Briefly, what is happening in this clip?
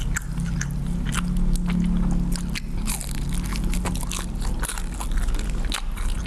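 Close-miked eating: chewing and biting with many small crunches and wet mouth clicks.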